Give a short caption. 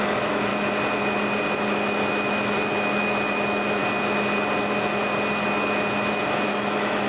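Steady engine and airflow drone inside the cabin of a light aircraft in flight, with several constant whining tones over a broad rush.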